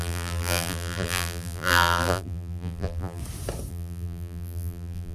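Notebooks being handled: paper and covers rustling, loudest about two seconds in, then a few soft knocks.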